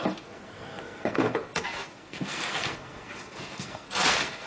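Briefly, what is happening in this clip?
Kitchen cupboard and doors being opened and shut, with a series of knocks and clatters from things being handled.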